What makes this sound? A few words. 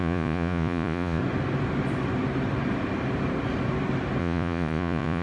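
inkjet printer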